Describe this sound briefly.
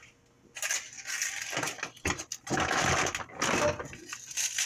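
Kitchen handling noises.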